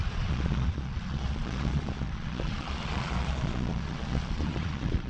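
Water rushing and splashing along the hull of a sailboat under sail through open-sea waves, with wind buffeting the microphone in a steady low rumble.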